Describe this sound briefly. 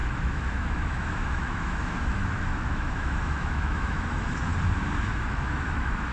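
Steady road traffic noise from a busy junction: the mixed sound of car and bus engines and tyres, with no single vehicle standing out.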